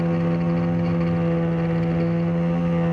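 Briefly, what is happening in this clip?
40 hp Johnson jet outboard running at a steady speed under way.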